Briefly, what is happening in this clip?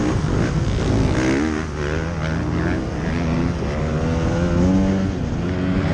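Motocross bike engine heard from the rider's helmet, running hard on the throttle, its pitch climbing again and again as it revs up through the gears.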